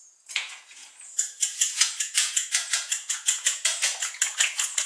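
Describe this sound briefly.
Eggs being beaten with a fork in a bowl.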